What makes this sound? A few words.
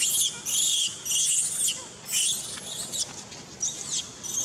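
monkey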